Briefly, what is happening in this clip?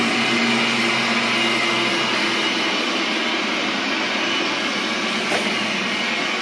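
Robot vacuum cleaner running across a wooden floor: a steady whirring with a low hum and a high whine.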